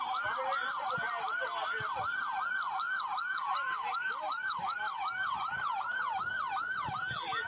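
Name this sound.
siren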